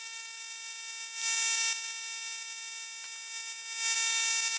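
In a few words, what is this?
sandblaster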